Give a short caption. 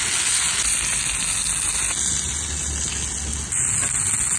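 Bacon, diced potatoes and sausages sizzling in hot fat on a round steel griddle, a steady hiss. A few sharp clicks from metal tongs on the steel as the food is turned.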